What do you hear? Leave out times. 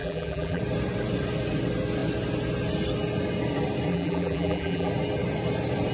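Shop vac running steadily, its hose sucking up the standing water left around the washer's drain-pump filter housing.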